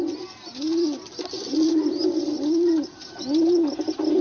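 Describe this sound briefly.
Flock of domestic pigeons cooing almost without pause.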